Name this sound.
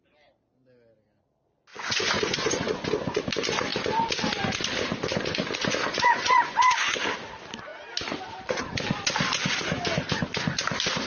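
gunfire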